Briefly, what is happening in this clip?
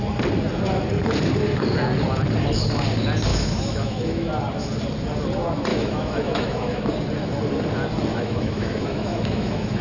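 Hockey play: sharp clacks of sticks and shots.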